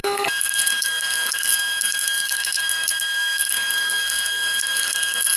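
Light clicks and small rattles of plastic bulb holders and coloured bulbs being handled, with one sharper click a little past the middle, over a faint steady high-pitched whine.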